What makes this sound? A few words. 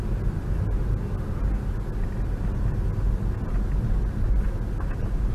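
car interior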